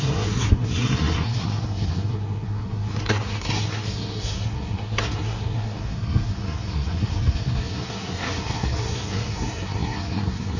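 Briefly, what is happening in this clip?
Groceries being unloaded from a metal shopping cart into a car trunk: scattered knocks and rattles of the cart and packages over a steady low rumble.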